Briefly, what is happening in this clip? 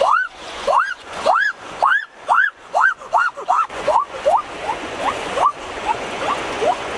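A bird calling a rapid series of short rising notes that fade as they go.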